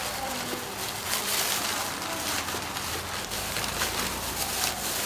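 Paper and a thin plastic bag rustling and crinkling as they are folded by hand around a batch of fresh noodles.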